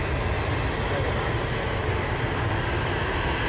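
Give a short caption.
Boeing 737-800's CFM56 jet engines heard from beside the runway during the landing rollout just after touchdown: a steady low rumble with a broad hiss.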